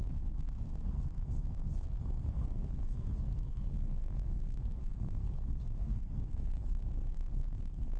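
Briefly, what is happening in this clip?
Steady low rumble of a moving road vehicle heard from inside its cabin: engine and road noise while driving.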